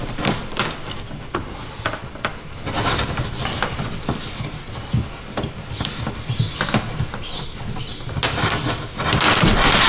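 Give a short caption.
Plastic hose being pulled and fed through a drilled hole in a fiberglass boat deck, rubbing and scraping against the edge of the hole, with small handling clicks and knocks.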